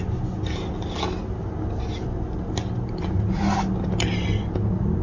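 Pages of a paperback coloring book being turned and handled: several faint, short paper rustles and swishes over a low steady hum.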